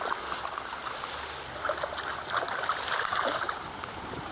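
Water sloshing and splashing at the bank as a hooked carp thrashes at the surface and a landing net is worked under it, with one sharp click about three seconds in.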